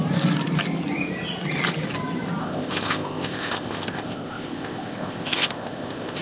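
Tortoise biting and tearing butterhead lettuce leaves: faint, crisp crunching clicks at irregular intervals, a second or more apart.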